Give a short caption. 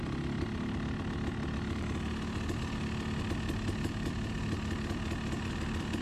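Dirt bike engine running steadily, mostly at idle.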